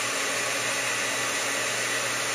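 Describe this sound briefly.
Electric hot-air blower running steadily at full power as a resistive load on a 4000 W inverter fed by a 12 V lithium battery.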